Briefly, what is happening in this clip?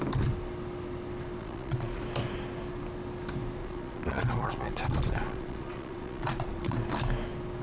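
Computer keyboard keys and mouse buttons clicking irregularly in quick clusters, over a steady faint hum.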